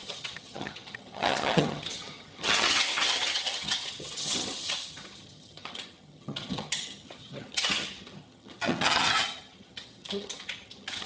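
Plastic snack packets crinkling and rustling as they are handled, in irregular bursts.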